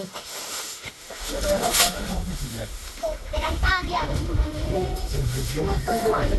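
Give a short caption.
Children and adults talking over one another.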